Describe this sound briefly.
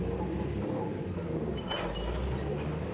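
Manitowoc 4600 dragline's bucket and drag chains scraping and clanking over broken rock as the bucket is hauled in, with sharp cracks and clinks at irregular intervals over a steady low rumble of the machine.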